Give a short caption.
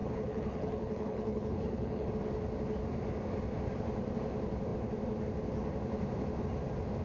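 Electric train running, heard from inside the driver's cab: a steady rumble of the wheels on the rails with a hum from the motors.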